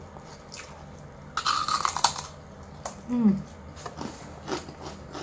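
Crunching bites into a crisp fried kropek cracker, loudest for about half a second near two seconds in, then chewing, with a short falling 'mm' from the eater.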